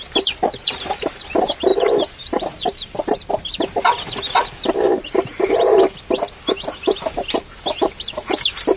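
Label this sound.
chicken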